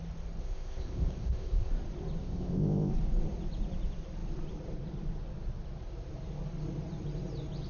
Grass Lake Sanctuary - Western Wetlands
This is the edge of the western wetlands at GLS, an area which people never explore..
MI, USA, 18 July 2010, 01:59